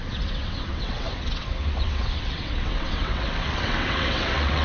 eschweiler, duerfstroos, traffic
On the main street. Two motorbikes and a car passing by on a summer sunday afternoon.
Eschweiler, Duerrefstrooss, Verkehr
Auf der Hauptstraße. Zwei Motorräder und ein Auto fahren vorbei an einem Sonntagnachmittag im Sommer.
Eschweiler, Duerrefstrooss, trafic
Sur la rue principale. Deux motos et une voiture qui passent, un dimanche après-midi en été.
Project - Klangraum Our - topographic field recordings, sound objects and social ambiences
Eschweiler, Luxembourg